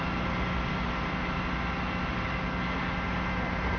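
Street traffic with a heavy vehicle's engine running steadily close by, its hum holding an even pitch.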